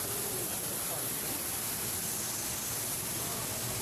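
Steady rush of falling water from an artificial waterfall, heard up close and drowning out other sound.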